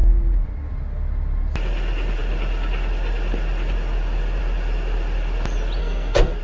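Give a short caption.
Car interior rumble of engine and road noise while driving.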